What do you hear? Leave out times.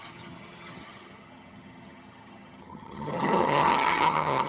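Sports car engine revved hard in three bursts, its pitch sweeping up and falling back each time.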